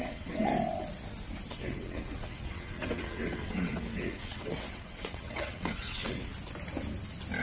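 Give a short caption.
Piglets grunting in short repeated low sounds as they forage in wet vegetation, over a steady high insect drone.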